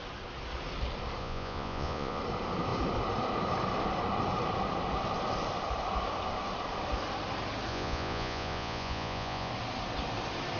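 Street traffic with a tram passing: a steady rumble and hum that swells over a few seconds and then eases off.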